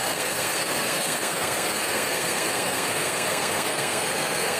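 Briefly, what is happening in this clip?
Heavy rain hammering on a corrugated tin roof.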